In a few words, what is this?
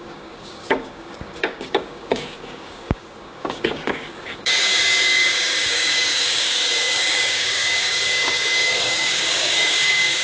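vacuum cleaner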